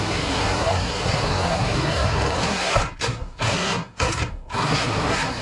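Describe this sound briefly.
Cordless drill boring into wooden wall framing, running steadily under load.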